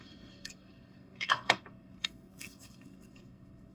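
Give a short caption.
Clear hard-plastic card case being opened and handled: scattered small plastic clicks.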